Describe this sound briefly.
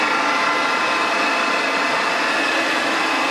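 EST Ticino 520 metal lathe running steadily while turning a small metal shaft, a continuous machine sound with a steady high whine over it.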